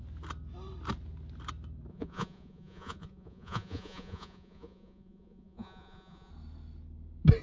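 Seatbelt buckle being fumbled at in a car cabin: a string of light clicks, roughly two every second, over the steady low hum of the running car. A faint high tone follows, then one sharp thump near the end.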